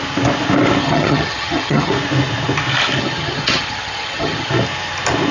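K'nex plastic rods and connectors being handled and snapped together: several sharp plastic clicks, the loudest a little past halfway, with soft rattling and handling of the pieces between them.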